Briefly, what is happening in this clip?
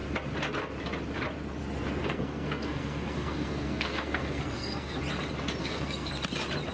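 A motor running steadily, with scattered knocks and clatter.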